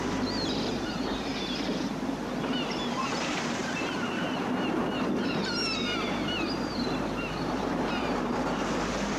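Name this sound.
ocean waves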